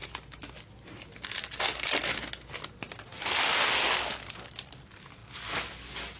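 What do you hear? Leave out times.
Foil trading-card pack wrappers being torn open and crinkled in the hands, in repeated bursts with short pauses between them.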